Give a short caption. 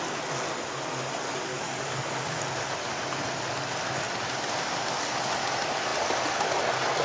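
Electric model train running on the layout's track: a steady rumble of wheels on rail over a low motor hum.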